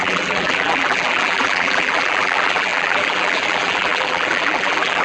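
Sitcom studio audience applauding, a dense, steady clapping that follows a punchline.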